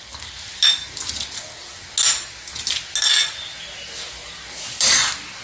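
Metal spoon clinking and scraping on a ceramic plate as lemon and ginger pieces are pushed off it into a pot of boiling water: about six short, sharp clatters a second or so apart.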